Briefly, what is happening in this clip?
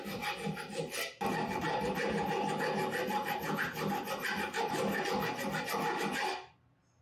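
Hand tool rasping on the rusted metal of an old coffee grinder: a few separate strokes.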